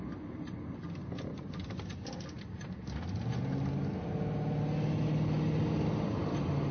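Car engine heard from inside the cabin over tyre and road noise. About two and a half seconds in, the engine speeds up as the car accelerates: its note rises and then holds steady at a higher, louder pitch. A short high tone sounds near the end.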